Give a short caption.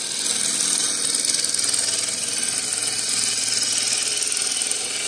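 Gouge cutting a spinning laburnum (golden rain) burl on a wood lathe: a continuous hiss and rasp of the cut over the running lathe, louder and softer as the tool is pushed into the wood and eased off.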